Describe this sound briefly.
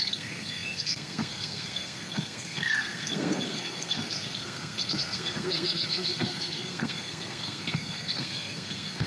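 Outdoor nature ambience: scattered short bird chirps over a steady pulsing high call.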